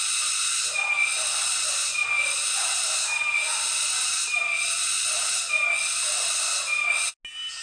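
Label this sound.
cicadas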